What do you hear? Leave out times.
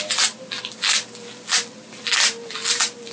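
Poise panty liner crinkling as it is rolled up between the hands.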